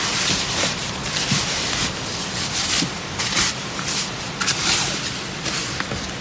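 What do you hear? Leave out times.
Wind-driven squall rain beating on a car's windows and roof, heard from inside the car.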